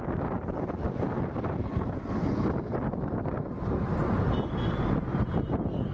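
Steady rumble of a car driving along a road, engine and tyre noise heard from the moving car, with a couple of brief high-pitched tones about three-quarters of the way through.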